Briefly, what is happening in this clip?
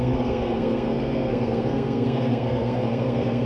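RC boat's motor running, picked up by the bow-mounted camera.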